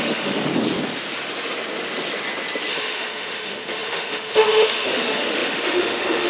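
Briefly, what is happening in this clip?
Autorack freight cars rolling past, their steel wheels clicking over the rail joints in a steady rumbling rattle.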